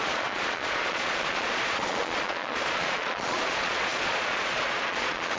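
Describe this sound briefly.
Dense, continuous crackling of many firecrackers and fireworks going off at once, a steady unbroken barrage with no pauses.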